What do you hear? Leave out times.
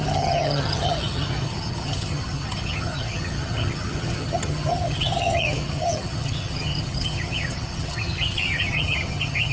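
Birds calling outdoors.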